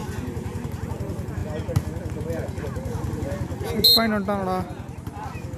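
Players and spectators talking and calling out across an outdoor volleyball court, over a steady low motor drone. A single sharp knock comes about one and a half seconds in, and a loud shout rings out about three and a half seconds in.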